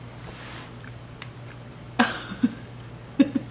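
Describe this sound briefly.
A baby's mouth noises while being spoon-fed her first rice cereal.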